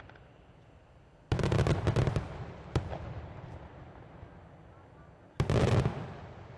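Fireworks display: a rapid cluster of loud aerial shell bangs about one and a half seconds in, one more bang a second later, and a second loud cluster near the end, each cluster trailing off in a fading rumble. Faint crackling comes just before the first bangs.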